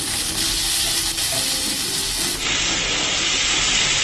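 Sliced onions sizzling steadily in hot oil in a kadai, frying until they turn reddish-brown.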